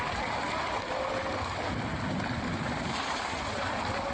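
Landslide: a large mass of earth and rock breaking off a hillside and pouring down onto a road, a steady rushing rumble of falling debris.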